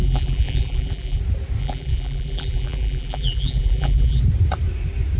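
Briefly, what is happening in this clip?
Forest ambience: a steady high insect drone with a few short rising chirps and scattered light clicks over a low rumble.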